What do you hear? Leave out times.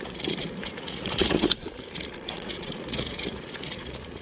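Electric scooter rolling over a rough concrete pier: a steady low rumble with rattling and clicking, and wind on the microphone.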